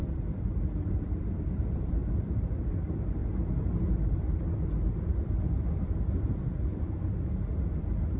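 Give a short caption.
Steady low road rumble of a car driving, a continuous mix of tyre and engine noise with no distinct events.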